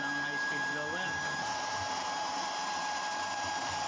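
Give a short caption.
Forced-air waste-oil burner running, its electric blower on high speed giving a loud, steady rushing hiss with a steady whine over the flame.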